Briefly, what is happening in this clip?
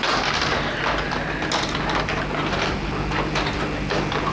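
Irregular clicking and rattling of small plastic pieces being handled and fitted together on desks.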